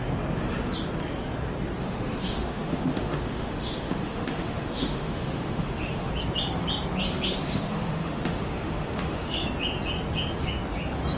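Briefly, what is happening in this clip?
Small birds chirping in many quick, short, high notes.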